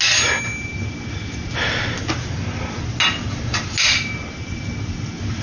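Metal anti-roll bar parts clinking together as the bar assembly is handled: two sharp clinks about four seconds apart, each ringing on briefly, with a couple of fainter knocks between them.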